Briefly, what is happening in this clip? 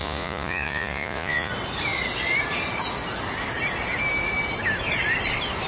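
Several wild songbirds chirping and warbling over a steady outdoor hiss.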